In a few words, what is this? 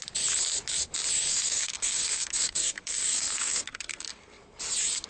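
spray can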